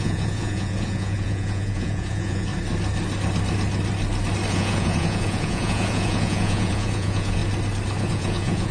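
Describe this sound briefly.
Sewing machine running steadily at speed over a constant motor hum, its needle stitching a close zigzag (satin) fill on an embroidered flower.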